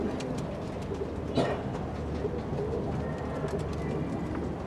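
Domestic pigeons cooing, a low steady murmur, with scattered light clicks and one short, louder noise about one and a half seconds in.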